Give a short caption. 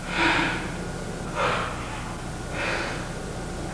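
A performer's heavy breathing.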